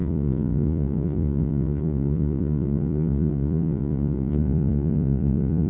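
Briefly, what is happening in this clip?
Steady, loud low rumble of a vehicle in motion.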